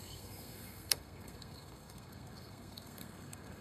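A fishing reel engaging with one sharp click about a second in, over a steady low outdoor background.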